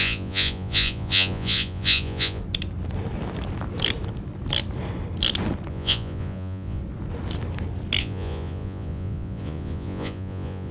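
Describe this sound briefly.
Screwdriver tightening the side plate screws of a Smith & Wesson Model 29 revolver.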